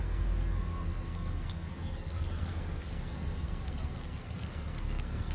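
A steady low rumble fills the background, with faint ticks and scrapes as a fillet knife cuts along a black drum's backbone.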